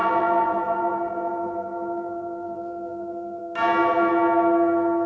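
A bell tolling twice, about four seconds apart, each stroke ringing on with many overtones and slowly fading, as the opening of a soundtrack laid over the footage.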